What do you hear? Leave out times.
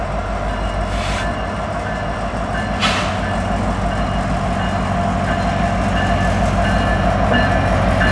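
EMD SD70M-2 diesel-electric locomotive's two-stroke V16 engine rumbling as it leads a freight train slowly up to and past the listener, growing steadily louder as it draws close.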